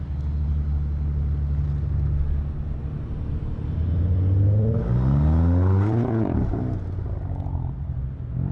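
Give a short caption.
Performance car exhausts one after another. An Alfa Romeo Giulia Quadrifoglio's twin-turbo V6 runs.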